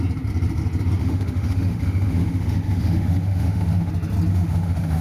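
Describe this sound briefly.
Camaro drag racing car's engine idling steadily, a continuous low engine note with no pause.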